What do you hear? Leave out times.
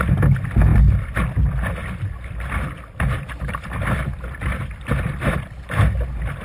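Water slapping and rushing along the hull of a Sunfish sailing dinghy under way, with wind buffeting the deck-mounted microphone.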